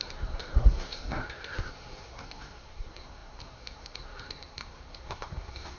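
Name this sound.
clicks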